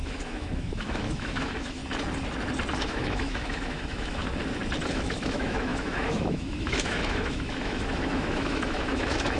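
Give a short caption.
Mountain bike descending a fast dirt trail: a steady rush of tyres and wind, with the bike rattling and clattering over bumps.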